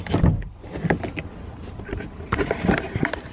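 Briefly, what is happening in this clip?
Plastic clicks, knocks and scraping at irregular intervals as the electric window switch is prised out of the door armrest trim. Several sharp snaps stand out.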